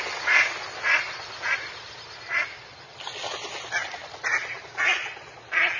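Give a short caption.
Flock of flamingos calling.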